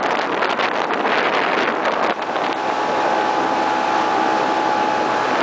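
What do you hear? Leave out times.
Riverboat motor running under way up a shallow river, a steady loud rush of engine, water and wind on the microphone.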